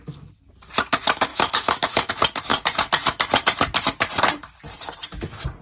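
A tarot deck being shuffled by hand: a quick even run of card slaps, about nine a second, lasting some three and a half seconds, after a single tap near the start.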